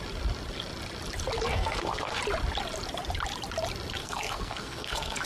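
Lake water splashing and trickling faintly around a person's legs as he wades in step by step, in small irregular splashes.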